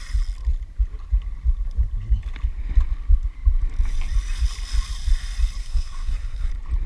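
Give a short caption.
Low, irregular thumping rumble of wind and water buffeting a body-worn camera's microphone on a small outrigger boat.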